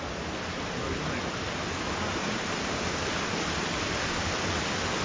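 Steady, unbroken rush of fast-flowing water, even across high and low pitches with a low rumble underneath.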